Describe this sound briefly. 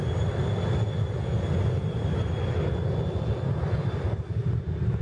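Twin tail-mounted turbofans of a Cessna Citation Excel business jet at high power on the runway for takeoff: a steady high whine over a loud low rumble.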